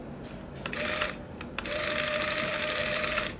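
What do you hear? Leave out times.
Remote-control toy beetle's small electric motor and gears whirring as it crawls, starting and stopping with each press of the remote's buttons: a few short blips first.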